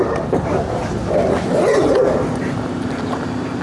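A dog barking in short rough bursts, once at the start and again in a quick cluster about two seconds in, with a faint steady hum underneath in the second half.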